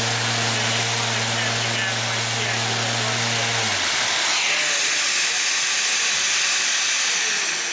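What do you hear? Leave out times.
Electric random orbital sander sanding a wooden board.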